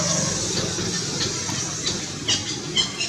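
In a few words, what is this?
baby monkey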